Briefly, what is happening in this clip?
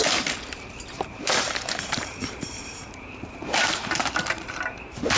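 Vintage plastic table fan being smashed apart: a series of sharp, cracking impacts, about nine in all and irregularly spaced, as its plastic housing and parts break.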